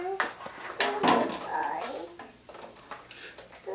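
Small children's voices in short bits, with a few sharp taps of drumsticks on a toy drum kit.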